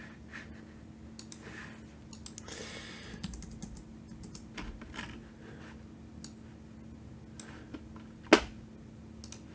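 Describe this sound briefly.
Sparse, irregular clicks and taps of a computer keyboard and mouse, with a handful of sharper knocks, over a faint steady low hum.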